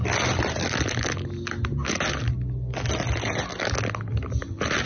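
Plastic candy packaging crinkling in several short bursts as it is handled and set down.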